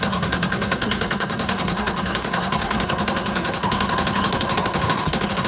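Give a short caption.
Model live-steam engine running steadily, with a fast, even chuffing and clatter over a constant hiss as it drives belts and a line shaft.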